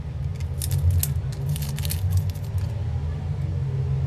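A rubber band and paper tape are pulled off a phone by hand: a run of short crackles and rustles in the first few seconds, over a steady low rumble.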